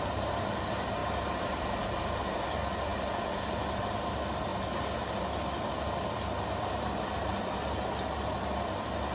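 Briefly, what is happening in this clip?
Radio-controlled model trucks running, with a steady, low, pulsing engine-like drone.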